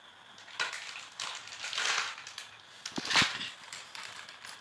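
Crinkling and rustling of a foil Lay's crisp packet as it is opened and handled, in several short bursts, the loudest about three and a half seconds in.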